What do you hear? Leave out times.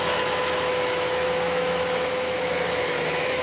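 Morbark MXD86 track stump grinder running on its Perkins 97 hp diesel engine as the cutter wheel grinds a live oak stump: a steady tone over a dense grinding noise.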